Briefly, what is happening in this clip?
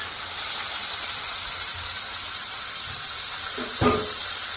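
Ground onion-garlic masala sizzling steadily in hot oil in a metal kadhai while a steel spatula stirs it.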